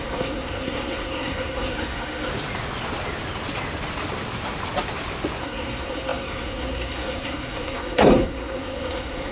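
A car's hood slammed shut: one loud bang about seven and a half seconds in, after a stretch of faint outdoor quiet.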